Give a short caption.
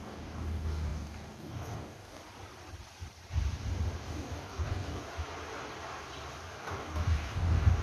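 Wind and handling noise rumbling on a phone microphone in uneven gusts.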